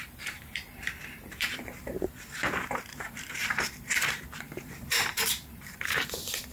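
A translucent plastic tracing-grid sheet and paper being handled, with faint, irregular crinkles and sharp clicks coming and going.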